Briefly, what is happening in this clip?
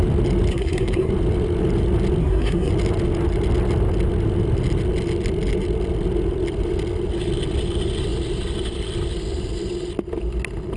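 Wind buffeting the microphone of a handlebar-mounted camera on a moving road bike, over a steady rumble of tyres on tarmac.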